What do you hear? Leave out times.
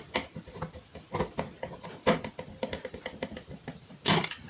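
Irregular clicks, taps and knocks of a microwave oven's mechanical timer and its plastic housing being handled on a wooden bench as the timer is freed and lifted out.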